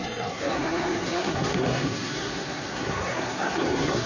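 Hydraulic metal-chip briquetting press running: a steady hum from its hydraulic power unit, with sharp metallic knocks as the ram presses and the briquettes are pushed out. There is a knock about two seconds in and a louder one just before the end.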